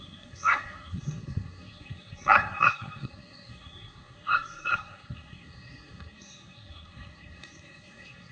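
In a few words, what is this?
dog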